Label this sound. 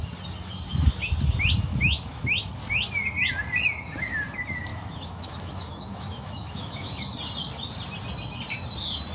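bird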